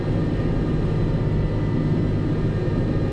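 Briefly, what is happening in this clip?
Volvo L60H wheel loader's diesel engine running steadily under load while it pushes a V-plow through snow drifts, heard from inside the cab. There is a faint steady whine above the low engine drone.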